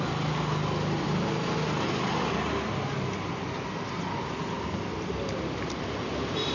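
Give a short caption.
Steady road traffic noise.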